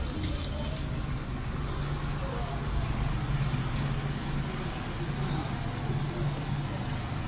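Steady low rumble with indistinct voices in the background.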